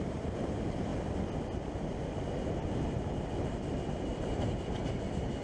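Very loud 125cc moped engine and exhaust running at a steady speed, with wind rushing over the microphone.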